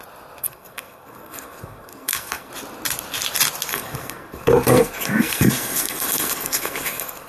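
Scissors cutting open a package's wrapping: quiet at first, then sharp snips from about two seconds in, the loudest a little past halfway, followed by the crinkle of the wrapping being handled and pulled open.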